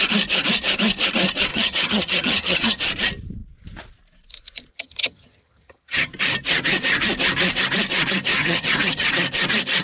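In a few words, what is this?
handsaw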